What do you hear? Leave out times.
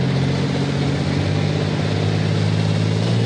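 Diesel engine of a Limited Pro Stock pulling tractor running at a steady speed, growing gradually louder.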